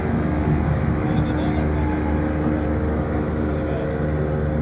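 A steady engine drone with an unchanging low hum.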